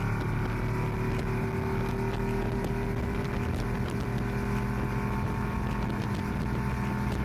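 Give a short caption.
Volvo Penta 7.4 GSi big-block V8 sterndrive in a Larson 226 LXi speedboat on a test run after the engine swap. It rumbles at low speed.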